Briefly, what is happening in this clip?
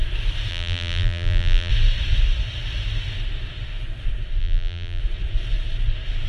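Wind rushing over a skier's worn GoPro microphone, with skis hissing and scraping along the snow.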